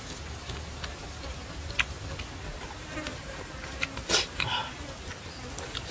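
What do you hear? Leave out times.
Scattered sharp clicks and pops over a faint steady buzz of insects.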